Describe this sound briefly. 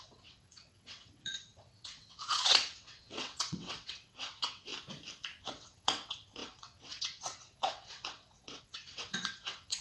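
Close-miked mouth sounds of eating rice and dal by hand: irregular wet chewing smacks, clicks and crunchy bites.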